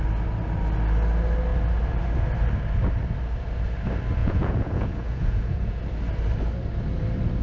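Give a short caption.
Skid-steer loader running while it carries a round hay bale toward a flatbed trailer.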